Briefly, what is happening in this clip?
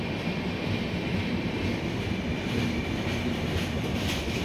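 Express train of LHB passenger coaches rolling slowly past at close range, a steady rumble of wheels on rail.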